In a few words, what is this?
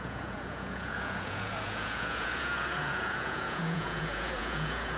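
bus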